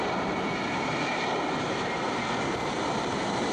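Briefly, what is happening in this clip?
Airbus A330-300's twin Rolls-Royce Trent 700 turbofans at takeoff thrust as the airliner lifts off and climbs away.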